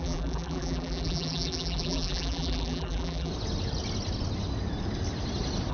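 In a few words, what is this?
songbird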